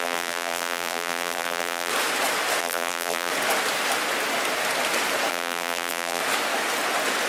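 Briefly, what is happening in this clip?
Steady rain falling onto open water: a dense, even hiss with scattered sharper drop splashes.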